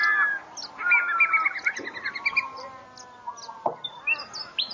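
Several birds calling. A falling call comes at the start, a quick run of repeated notes follows about a second in, and short sharp chirps sound throughout.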